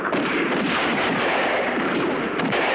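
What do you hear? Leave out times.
Sustained rifle gunfire from a film gunfight, with many shots overlapping throughout.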